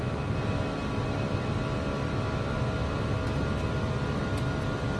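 Steady cabin noise of an airliner's cockpit in flight: an even rush of airflow, engine and air-conditioning noise with several steady humming tones running through it.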